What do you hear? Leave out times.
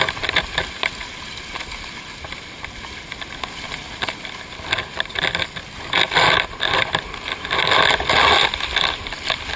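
Sea water lapping and splashing right at the microphone.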